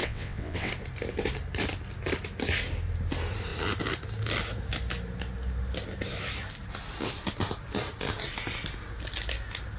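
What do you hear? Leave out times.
Irregular plastic clicks, rattles and scrapes from a battery-powered remote-control dinosaur toy as it moves and is handled, over a faint low hum.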